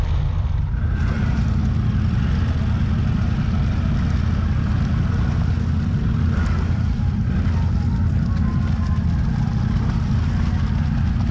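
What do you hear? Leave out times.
ATV engine running steadily as a loud, constant low rumble while the quad sits half-submerged in deep muddy water.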